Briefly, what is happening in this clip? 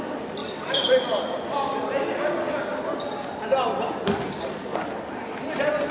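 A basketball being dribbled and bounced on a hardwood gym floor, repeated impacts echoing in the large hall, with voices calling out over the play.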